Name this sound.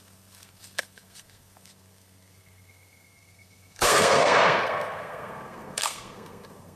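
shotgun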